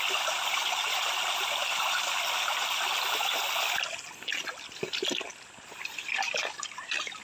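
Shallow stream water trickling steadily. About three and a half seconds in this gives way to a hand net being dunked and swished through the water, a few irregular splashes and sloshes, the sharpest near the end.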